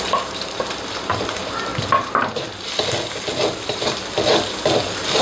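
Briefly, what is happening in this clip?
Chopped garlic and bird's-eye chilies sizzling in hot oil with half-cooked egg in a wok.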